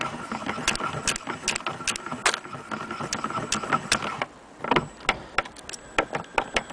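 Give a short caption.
Irregular clicks, knocks and rattles from an antique wind-up gramophone being handled: its wooden cabinet, winding crank and turntable.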